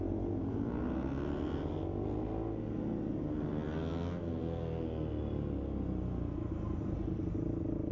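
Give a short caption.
Motorcycle engines running during a slow ride in traffic, the engine note rising and falling again and again with the throttle over a steady low rumble.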